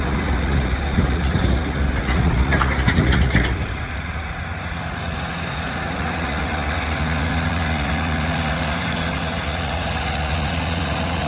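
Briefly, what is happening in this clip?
Diesel engines of rail maintenance-of-way machines running with a steady hum.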